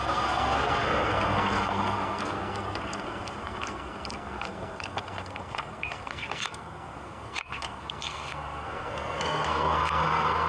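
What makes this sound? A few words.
passing car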